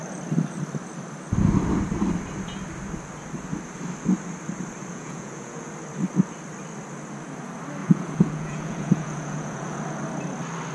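Outdoor ambience: a steady background hiss with a faint, high, steady whine, a gust of wind on the microphone about one and a half seconds in, and a few brief faint sounds scattered through.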